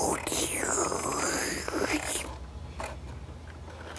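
A person's breathy, whispered vacuum-cleaner noises, made for the Noo-Noo toy as it cleans up: sweeping whooshes that fall and rise in pitch, stopping about two and a half seconds in. After that come a few faint clicks of plastic toy parts being handled.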